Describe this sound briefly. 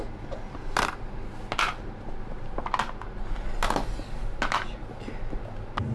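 Irregular clicks and light knocks of small hard objects being handled.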